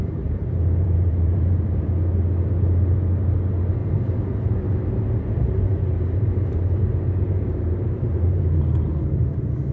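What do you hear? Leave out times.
A car travelling along the road, heard as a steady low rumble of engine and tyres, with the engine note drifting up and down a little now and then.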